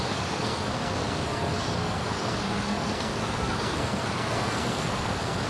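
Steady outdoor background noise: an even hiss and low rumble, with no distinct events.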